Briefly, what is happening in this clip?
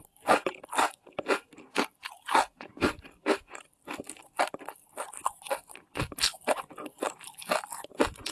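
Biting and chewing a flaky pastry egg tart: an irregular run of small crisp crunches.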